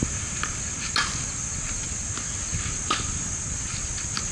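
Steady high-pitched insect chorus, with a few sharp knocks of a tennis ball being hit, the loudest about a second in and another near three seconds in.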